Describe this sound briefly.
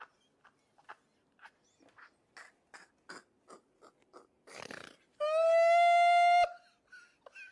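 A man laughing hysterically in short, gasping bursts.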